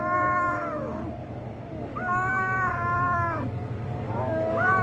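Domestic cats yowling at each other in a standoff before a fight: long, drawn-out wavering yowls, three of them about two seconds apart.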